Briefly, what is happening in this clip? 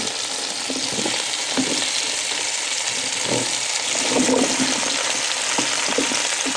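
Sirloin beef roast searing in a multi-cooker pot on the browning setting, fat sizzling steadily, with a few soft knocks as chunks of potato, carrot and onion are set in around it.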